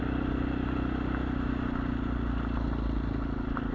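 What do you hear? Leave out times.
Sprint Apollo RX 250 dirt bike's 250cc single-cylinder four-stroke engine running steadily while riding off-road.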